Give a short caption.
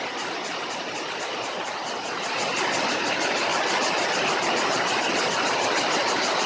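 Steady rushing of a waterfall pouring into a rocky pool.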